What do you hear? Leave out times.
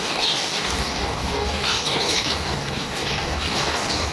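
Water spraying from a hose onto a macaw's feathers and splashing, a steady hiss with scattered small taps of drops.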